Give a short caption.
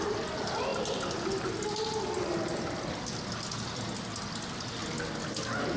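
Running water, with indistinct voices in the background and scattered small clicks.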